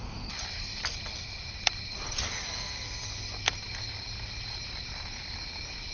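Steady, high-pitched chorus of night-singing insects, with a few sharp clicks and a brief hiss partway through.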